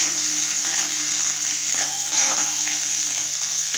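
Sliced onions, curry leaves and green chillies sizzling in hot oil in a kadai as they are sautéed and stirred, with short scrapes against the pan now and then.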